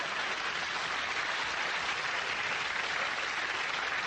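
Studio audience applauding steadily after a punchline, with no break.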